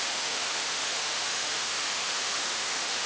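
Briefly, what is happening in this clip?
Spirit of St. Louis replica's engine and propeller running steadily on a ground run, heard as a loud, even rushing noise.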